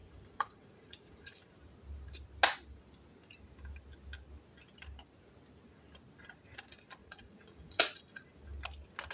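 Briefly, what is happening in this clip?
Hard plastic toy train parts clicking and tapping against each other, sharp and irregular with short gaps, as a wagon is taken apart and put back together by hand.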